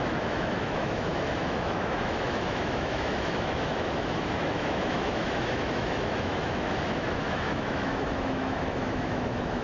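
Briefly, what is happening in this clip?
Motorcycle at speed on a race track: heavy wind and road noise with the engine's tone rising and falling underneath.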